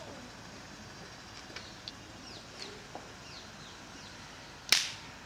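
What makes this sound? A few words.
birds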